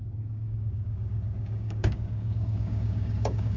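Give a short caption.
A 1985 Chevy G20 van's engine idling steadily with a low hum.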